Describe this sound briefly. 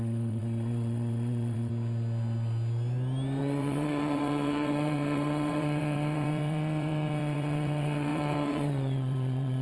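Scorpion 4020-10 brushless electric motor spinning an 11x10E APC propeller on a Kyosho Spitfire 50 EP RC plane, heard from inside its cockpit: a steady droning whine.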